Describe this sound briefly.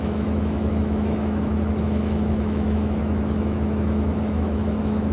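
Steady mechanical hum of apartment-alley ambience: a low drone and a steady pitched tone over an even hiss, with a few faint short ticks.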